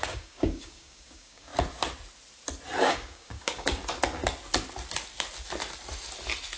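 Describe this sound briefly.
Hands sliding a cardboard trading-card hobby box and cutting open its plastic shrink wrap with a small blade: rubbing and rustling.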